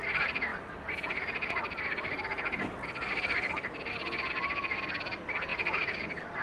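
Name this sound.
frog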